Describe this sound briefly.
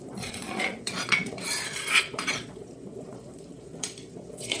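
Metal spoon clinking and scraping against a stone mortar while the last of the pounded curry paste is rinsed out with broth, in a string of separate strokes.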